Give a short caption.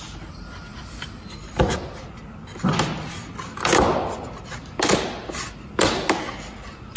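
MDF jig parts being pushed and knocked together by hand.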